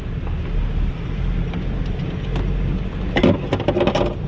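Golf cart riding along, with steady low rumble and wind buffeting the cart-mounted microphone. A brief burst of louder rattling knocks comes a little over three seconds in.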